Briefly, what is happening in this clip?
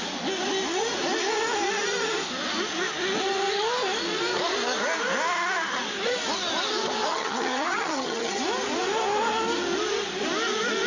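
Several 1/8-scale nitro RC car engines running together, their pitch rising and falling continually as they rev up and back off, overlapping one another throughout.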